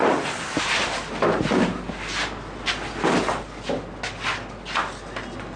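Scuffling: irregular knocks and bumps at uneven intervals as men handle a bound, gagged man in a chair, over a low hum that starts about a second in.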